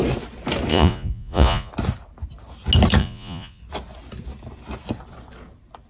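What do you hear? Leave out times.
A heavy leather jacket being handled on a wooden workbench: leather rustling, with several dull thunks as it is turned over and pressed flat.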